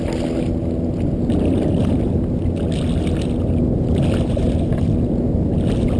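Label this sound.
water splashing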